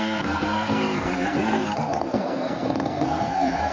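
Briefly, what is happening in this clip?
Two-stroke petrol chainsaw running at high revs and cutting into a mahogany trunk, its pitch sagging and recovering as it bites.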